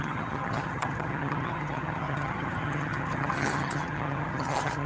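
A steady low hum, with one sharp click about a second in.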